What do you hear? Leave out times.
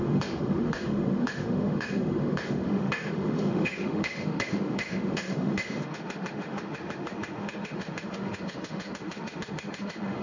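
Hand hammer striking red-hot W2 carbon steel on an anvil while forging a chef knife blade.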